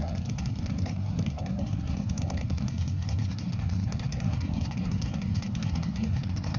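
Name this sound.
buggy engine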